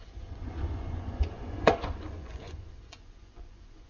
Sound effects > Objects / House appliances
Rolling Drawer 04
open, dresser, drawer